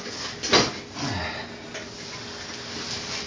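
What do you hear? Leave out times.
A few sharp metal clinks, with scraping and rustling in between, from tools and parts being handled on a BMX bike as its chain and rear wheel are taken off.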